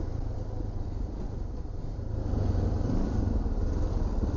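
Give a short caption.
Harley-Davidson MT350 motorcycle's single-cylinder four-stroke engine under way, heard through wind rush on a helmet camera.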